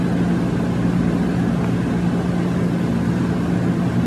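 Steady low hum with an even hiss behind it: constant background noise with no distinct events.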